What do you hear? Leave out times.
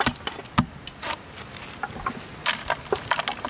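Bamboo being chopped with a blade.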